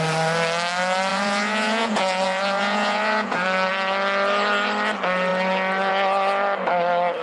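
Fiat Punto rally car's engine held at high revs as it pulls away up a street, with a sharp break at each of four quick upshifts.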